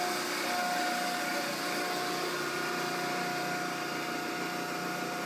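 Steady whir of running shop machinery, an electric motor or pump, with a constant high whine over a broad hiss.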